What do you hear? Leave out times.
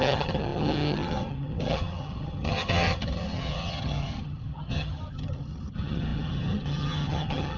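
Enduro motorcycle engines revving up and dropping back again and again as the bikes fight for grip in deep mud, a bike stuck with its rear wheel spinning while it is pushed free.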